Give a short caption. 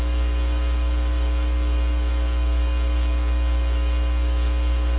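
Steady electrical mains hum: an unchanging low drone with fainter steady tones above it.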